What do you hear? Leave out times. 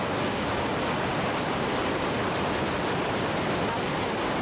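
Whitewater rapids rushing over boulders in a river: a loud, steady rush of water.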